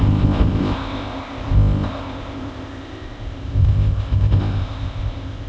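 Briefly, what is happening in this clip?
2021 BMW 430i's 2.0-litre turbocharged four-cylinder engine.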